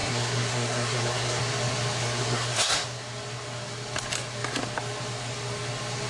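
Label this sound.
air gun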